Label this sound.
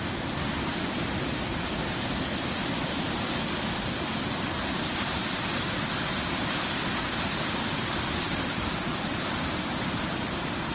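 ocean surf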